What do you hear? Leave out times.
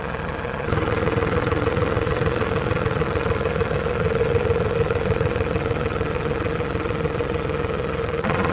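Tractor engine running steadily at low speed, pulling a homemade carrot lifter through a carrot bed.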